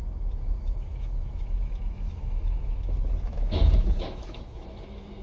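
Car interior road and engine rumble, then a loud sudden bang about three and a half seconds in with a second knock half a second after it: a vehicle collision. The rumble settles quieter afterwards.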